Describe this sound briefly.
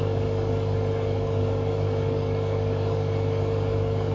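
Hotpoint Aquarius WMA32 front-loading washing machine running on its spin programme before reaching full spin: the motor turns the drum slowly with a steady, even hum, sounding quite smooth.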